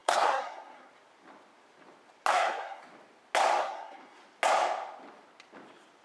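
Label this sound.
bell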